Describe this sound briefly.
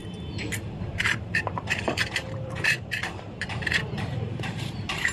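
Small stainless-steel miniature kitchen toys clinking and tapping as they are handled and set down on a concrete floor.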